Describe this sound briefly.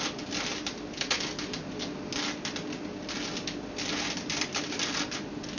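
Puzzle cube being turned quickly by hand: a fast, irregular run of plastic clicks and rattles, over a steady low hum.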